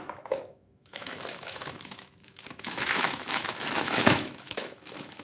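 Clear plastic packaging crinkling and rustling as a bagged plastic toy mask is handled, starting about a second in and loudest in the middle.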